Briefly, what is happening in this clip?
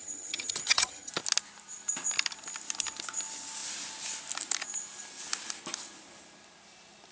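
Close handling noise on a phone's microphone.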